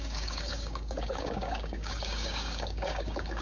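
Chicken broth pouring steadily from a carton into a stainless-steel pot of soup.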